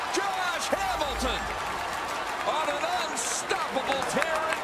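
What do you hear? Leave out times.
Ballpark crowd cheering and yelling for a home run, many voices shouting over one another, with scattered claps and knocks.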